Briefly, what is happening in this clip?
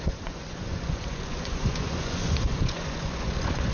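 Catrike recumbent trike rolling along a trail: tyre and frame rumble with scattered clicks and knocks from the ride, and wind buffeting the microphone.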